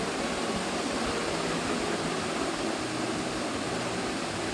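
A steady, even hiss with a faint low hum underneath, with no distinct knocks or tool sounds.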